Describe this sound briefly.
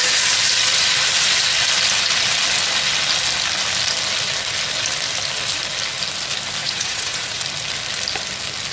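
Bakwan vegetable-fritter batter deep-frying in hot oil.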